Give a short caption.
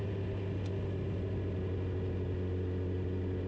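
A vehicle's engine running at a steady drone, its note slowly rising and falling with speed.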